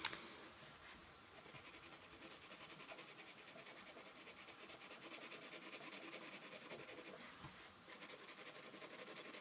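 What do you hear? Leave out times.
Castle Art coloured pencil shading on paper, a faint steady scratching and rubbing of the lead.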